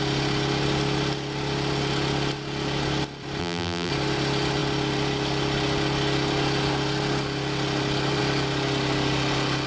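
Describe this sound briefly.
Small engine running steadily at one even pitch on the vehicle that a sled-dog team is pulling, with a few brief dips in level.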